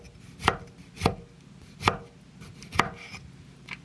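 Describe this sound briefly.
Kitchen knife chopping on a wooden cutting board while cutting tomatoes and mozzarella.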